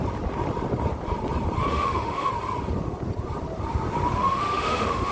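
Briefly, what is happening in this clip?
Pickup truck driving through deep mud: the engine works hard under a wavering whine that rises and falls, with the wheels churning.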